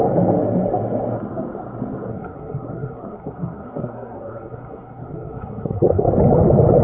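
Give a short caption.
Scuba diver breathing through a regulator underwater.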